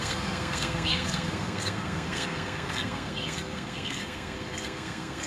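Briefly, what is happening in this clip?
Homemade battery-powered solenoid engine running.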